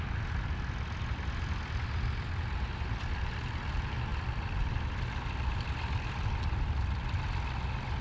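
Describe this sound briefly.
Ford 4100 tractor's three-cylinder engine running steadily as it pulls a mounted plough through stubble.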